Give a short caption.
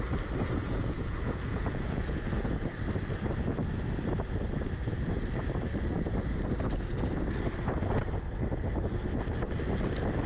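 Steady, loud wind noise buffeting the microphone of a handlebar-mounted camera on an Emove Cruiser electric scooter being ridden, with a constant low rumble underneath.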